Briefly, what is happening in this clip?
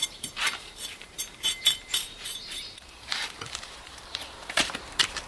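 Basalt stepping stones being shifted and set into crushed gravel by hand.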